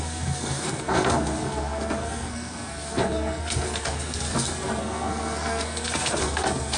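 Caterpillar hydraulic excavator's diesel engine running under load while it clears brush, with a faint hydraulic whine and a few sharp cracks as vegetation breaks, about a second, three seconds and six and a half seconds in.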